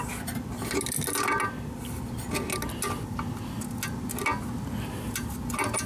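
A wrench clinking against metal bolts and fittings as the turbo oil drain line's bolts are tightened: irregular sharp metallic clicks and clinks, a cluster about a second in and a few more near the end.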